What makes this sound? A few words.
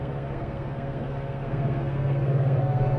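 tractor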